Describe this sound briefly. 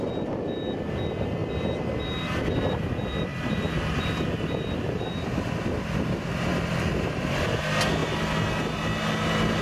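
Riding rice transplanter's engine running steadily.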